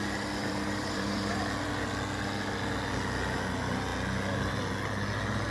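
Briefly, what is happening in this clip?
Two diesel tractors, a Mahindra 575 DI and a Swaraj, running hard while chained back to back and pulling against each other in a tug-of-war. Their engine notes step up and down in pitch a few times as the drivers work the throttles.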